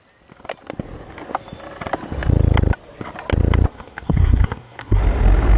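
Leaves and twigs rustling and snapping as someone pushes through dense undergrowth, with knocks and rubbing against the microphone. The noise comes in uneven heavy surges with sharp cracks between them, the last and longest starting about five seconds in.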